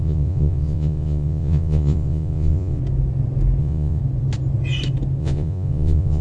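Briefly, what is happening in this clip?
A steady low hum, with scattered light clicks and taps of hands pressing softened Blue Stuff mould putty into a small frame.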